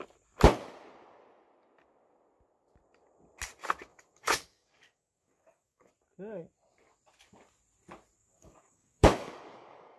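AR-10 rifle in .308 firing two single shots about eight and a half seconds apart, each echoing away over about a second. Two shorter sharp bangs come in between, along with small handling clicks.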